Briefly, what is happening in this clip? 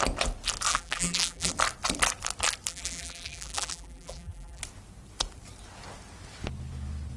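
Boiled potatoes being mashed with a wire potato masher in a glass bowl.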